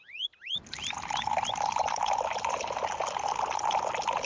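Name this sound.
pouring water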